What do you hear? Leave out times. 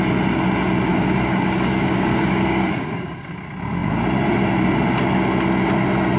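JCB 3DX backhoe loader's diesel engine running steadily under load as the machine pushes and carries dirt with its front bucket.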